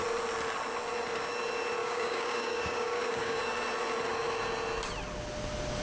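Electric hand mixer running steadily, its beaters whipping chocolate buttercream in a glass bowl. A click comes about five seconds in, and after it the motor's hum sits a little higher.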